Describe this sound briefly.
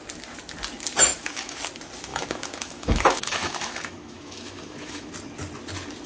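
A plastic spaghetti packet crinkling and rustling as dry spaghetti is tipped into a steel pot of boiling water.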